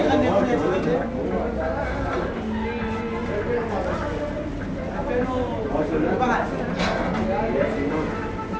:jaramanah: :iraqi falafel joint: - twentytwo
Syria, 14 October 2008